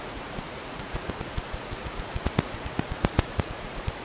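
Steady hiss with irregular crackling clicks and pops, a few each second, like old-record or film crackle.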